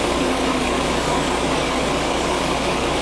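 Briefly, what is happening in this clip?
Heavy diesel engines of coal-hauling trucks and machinery idling steadily, with a low, even hum.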